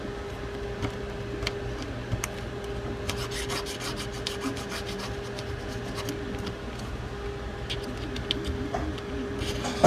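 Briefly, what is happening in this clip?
Thin steel iSesamo pry tool scraping old screen adhesive off a Galaxy S7's metal midframe, in short scrapes and small clicks.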